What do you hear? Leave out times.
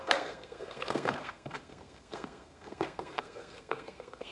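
Cardboard shipping box being handled and opened by hand.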